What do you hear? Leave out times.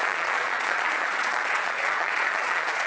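A roomful of people clapping, a dense steady applause that holds at the same level throughout.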